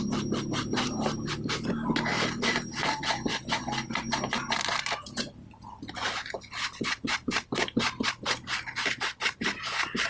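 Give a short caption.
A stiff hand brush scrubbing a car's floor carpet in rapid back-and-forth strokes, loosening dust and grit.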